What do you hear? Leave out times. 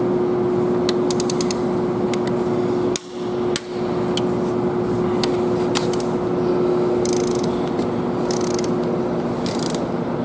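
Hand ratchet clicking in short irregular runs as the injector hold-down screws on a Cummins ISX cylinder head are run down, over a steady shop hum.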